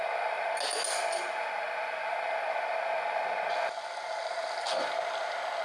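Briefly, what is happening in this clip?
Metal chopsticks and a metal spoon clinking against a ceramic plate and chopstick rest.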